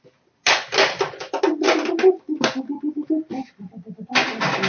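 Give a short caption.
Hockey card packs and a metal box tin being handled on a glass counter: a long run of irregular taps, clicks and knocks.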